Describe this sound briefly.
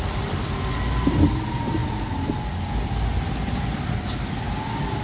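Steady low rumble of slow-moving traffic and the car's own engine and tyres on a wet road, heard from inside the car.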